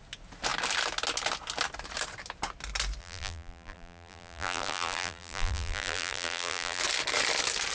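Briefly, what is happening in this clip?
Plastic snack packaging crinkling and rustling in bursts as a bag of individually wrapped stick snacks is handled, opened and emptied, with short pauses between bursts. There are a few soft knocks on the wooden table.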